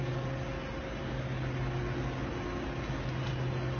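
Steady low hum with an even hiss, with no sudden events: the background machinery room tone of a doughnut shop.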